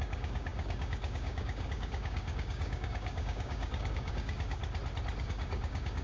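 Engine on a small fishing boat running steadily, a fast even low chugging.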